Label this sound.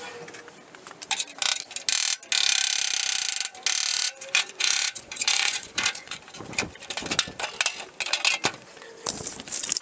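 angle grinder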